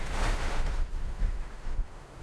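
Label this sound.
lapping waves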